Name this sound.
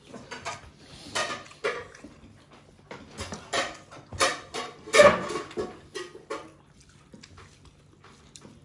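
dishes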